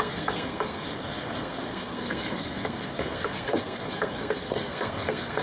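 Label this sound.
piculet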